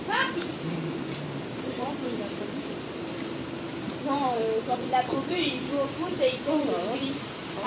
Chaumont-Gistoux, Belgique - In the garden
With the very good weather, people are eating in the garden. Recording of the garden ambiance from the road.
Chaumont-Gistoux, Belgium